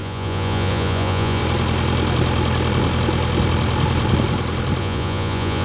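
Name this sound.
backhoe engine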